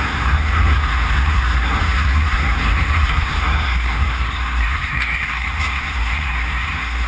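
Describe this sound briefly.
Go-kart engine running under way, mixed with a heavy, steady rumble of wind on the microphone.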